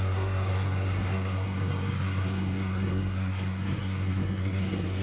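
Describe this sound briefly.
Fendt Favorit 512 C's six-cylinder diesel engine running steadily under load while ploughing, a low, even drone.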